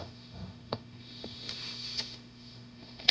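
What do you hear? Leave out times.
Handling noise: a few scattered light clicks and taps.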